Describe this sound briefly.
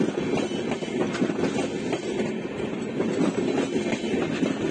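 Express train's passenger coaches passing at speed on the adjacent track without stopping: a loud, steady rumble with the rhythmic clatter of wheels over rail joints, swelling and easing as each coach goes by.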